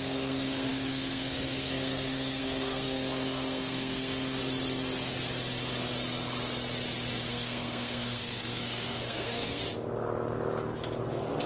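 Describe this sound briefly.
Gravity-feed paint spray gun hissing in five long bursts with brief pauses as its trigger is pulled and released. Underneath, the Campbell Hausfeld DC080500 oil-free quiet compressor hums steadily.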